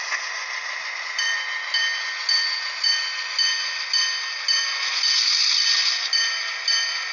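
MTH HO-scale model diesel locomotive running slowly, its onboard sound system playing diesel engine sound through a small speaker. From about a second in, the locomotive bell rings at about two strokes a second, with a louder burst of hiss around five seconds in.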